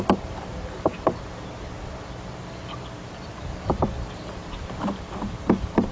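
Woodpecker loudly hammering on a tree: sharp knocks at irregular spacing, often two in quick succession, with a quicker cluster of several about five and a half seconds in.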